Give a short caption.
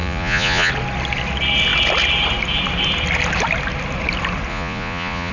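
Pond water sloshing and trickling, with a few small splashes and knocks, as someone wades waist-deep and handles a plastic tub in the water.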